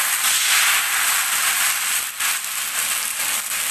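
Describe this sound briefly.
White batter sizzling in a hot oiled pan.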